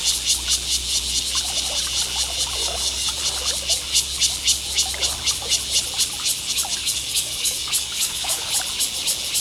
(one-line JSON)
{"title": "里瓏里, Guanshan Township - Cicadas and streams", "date": "2014-09-07 11:55:00", "description": "Cicadas sound, Traffic Sound, The sound of water, Streams waterway, Very hot weather\nZoom H2n MS+ XY", "latitude": "23.04", "longitude": "121.15", "altitude": "255", "timezone": "Asia/Taipei"}